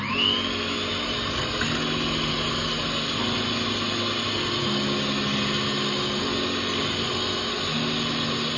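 Electric kitchen mixer switched on, its motor whining up to speed in under a second and then running steadily at high speed.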